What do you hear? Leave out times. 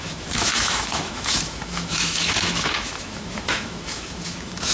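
Electriq EQDWTTGF mini tabletop dishwasher running its wash cycle: a faint steady pump hum under uneven bursts of water spray pattering against the glass door and dishes.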